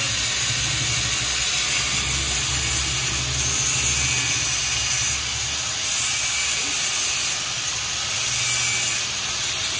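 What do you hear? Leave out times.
Small corded handheld power tool working a metal exhaust part: a steady hissing whir.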